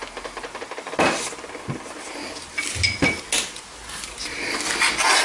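A steel camshaft and flat hydraulic tappet from a Mercedes-AMG M156 V8 being handled on a workbench: several separate metal knocks and clinks as the parts are moved and set down, the loudest a little over a second in.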